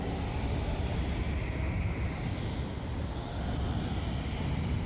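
Go-kart passing close by on an indoor kart track, over a steady, loud din of karts running around the hall.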